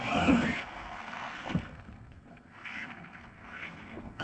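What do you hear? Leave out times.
Radio-controlled monster truck's motor revving up and down in a rising and falling whine as the truck throws dirt.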